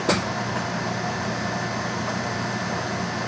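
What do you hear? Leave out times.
Taylor C712 three-phase air-cooled soft serve machine running while serving: a steady mechanical hum and fan noise from its refrigeration and beater drive.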